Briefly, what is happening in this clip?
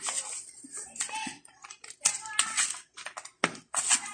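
Indistinct voices, a child's among them, with short sharp crinkling noises from a plastic sauce pouch being handled and squeezed.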